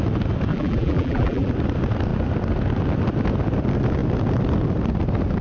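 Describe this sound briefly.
Wind buffeting and road noise from a motorcycle at speed.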